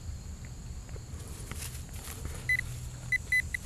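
Garrett Pro-Pointer pinpointer beeping in a dig hole, starting about two and a half seconds in as rapid short beeps at one pitch, about five a second. The beeping signals another metal target in the soil.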